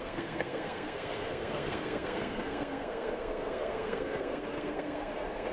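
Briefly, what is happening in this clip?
Ol49 steam locomotive and its train of passenger coaches running past at close range, wheels clattering over the rail joints.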